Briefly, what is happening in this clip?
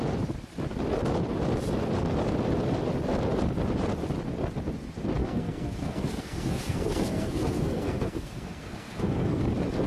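Wind buffeting the microphone.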